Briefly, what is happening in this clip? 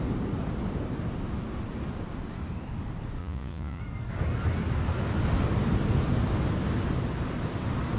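Surf washing onto a sandy beach, a steady rush, with wind buffeting the microphone.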